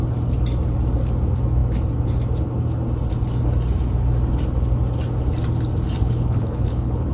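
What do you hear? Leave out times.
Hard-boiled eggs being peeled by hand: small, scattered crackles and clicks of eggshell cracking and breaking off, over a low steady hum.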